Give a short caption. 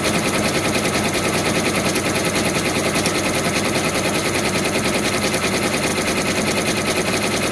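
Brother PR1050X ten-needle embroidery machine stitching.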